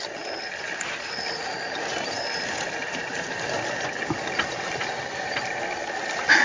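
Porcupine rattling its raised quills: a continuous clattering of many small clicks, with one short louder sound about six seconds in.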